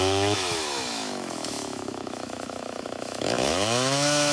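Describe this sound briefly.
A 1970s Homelite XL-12 two-stroke chainsaw cutting into a white oak log.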